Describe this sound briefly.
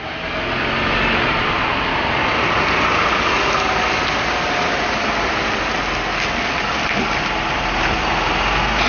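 A minivan's engine running steadily.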